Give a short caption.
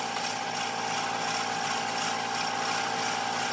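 Wood lathe running: a steady machine hum with a fast, even rattle.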